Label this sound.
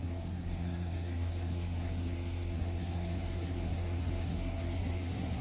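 diesel engine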